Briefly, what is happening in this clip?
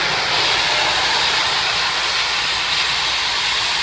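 Pressure-washer wand blasting a jet of water onto a tile floor, a steady loud hiss of spray striking and splashing off the tiles.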